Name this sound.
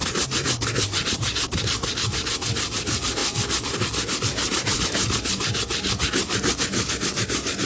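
shoe brush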